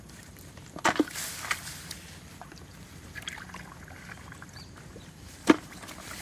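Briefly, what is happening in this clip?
Water sloshing and splashing in a shallow field.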